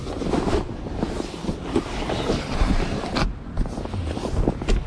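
Rustling and scraping of fabric as the foam sleeping mattress and bedding are handled and moved, with wind buffeting the microphone.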